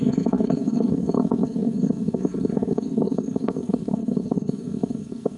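The Delta IV Heavy rocket's three RS-68A engines during ascent, heard from far off: a steady low rumble with irregular crackling pops all through.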